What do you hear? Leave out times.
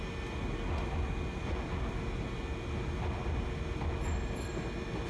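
Nankai electric commuter trains standing at a terminal platform.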